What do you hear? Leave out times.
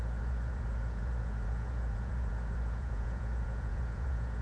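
Steady low hum that does not change.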